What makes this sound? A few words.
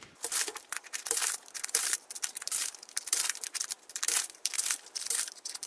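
plastic packet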